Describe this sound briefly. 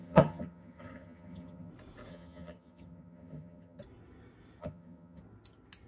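Scattered small metallic clicks and taps of an Allen key and cap head screws being fitted to a power feed bracket.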